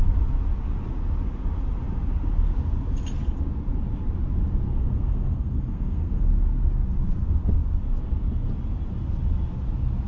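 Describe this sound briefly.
Car being driven: steady low rumble of road and engine noise.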